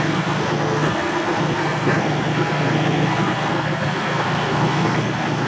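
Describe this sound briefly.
Diesel semi-truck engines idling in a steady, loud drone.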